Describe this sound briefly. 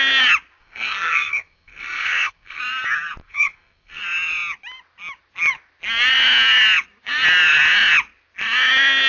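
A primate screaming over and over.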